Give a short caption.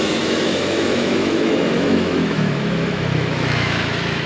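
Street traffic: a motor vehicle engine passing close by, its pitch sliding down.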